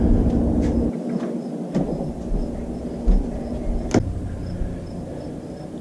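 Handling rumble and knocks from a handheld camera carried while walking, with a sharp knock about four seconds in; the rumble eases off in the last second or so. Insects chirp faintly in the background.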